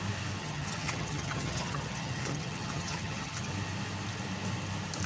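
Vegetable-and-chicken Manchurian gravy simmering in a wok, a faint steady bubbling hiss with scattered small pops and clicks as a spatula stirs it, over a low steady hum.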